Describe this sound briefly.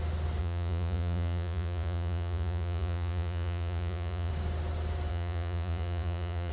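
ESCO PM III 1530 CNC abrasive wire profile saw running as it cuts a dense polyisocyanurate foam block.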